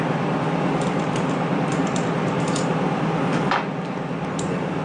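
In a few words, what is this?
metal parts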